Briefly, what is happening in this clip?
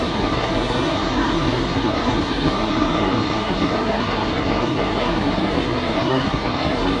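Ring die feed pellet mill running: a loud, steady machine hum with a few steady whining tones.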